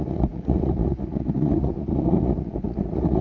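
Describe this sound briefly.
Stream current rushing over a submerged camera, heard as a steady, muffled low rumble with scattered faint clicks.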